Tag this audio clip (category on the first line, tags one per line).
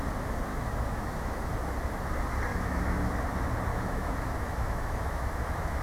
Soundscapes > Nature
nature
phenological-recording
raspberry-pi
field-recording
meadow
soundscape
natural-soundscape
alice-holt-forest